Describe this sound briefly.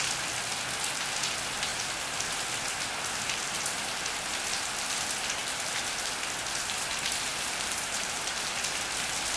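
Steady rain pattering on an iron roof and wet paving, with a dense hiss of drops and fine individual drip ticks.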